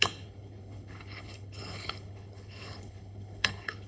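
A stainless fork and knife cutting through soft baked eggplant with tomato sauce and mozzarella on a ceramic plate: soft scraping and cutting, with a sharp clink of metal on the plate near the start and another near the end, over a low steady hum.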